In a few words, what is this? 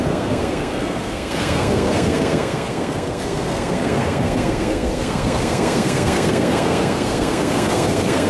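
ocean waves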